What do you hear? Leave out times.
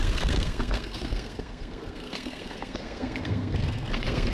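Mountain bike moving over a rough, rooty trail.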